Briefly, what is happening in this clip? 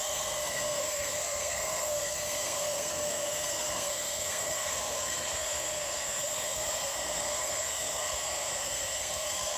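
Angle grinder with a cut-off disc cutting into the aluminum case of a Mazda Miata transmission: a loud, steady high whine with grinding.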